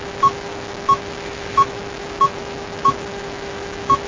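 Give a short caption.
Nokia 5800 XpressMusic touchscreen key tones.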